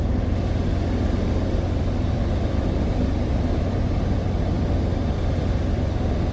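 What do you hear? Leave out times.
Robinson R22 helicopter in cruise flight, heard from inside the cabin: the four-cylinder Lycoming piston engine and rotors running at a constant, steady level, dominated by a low drone.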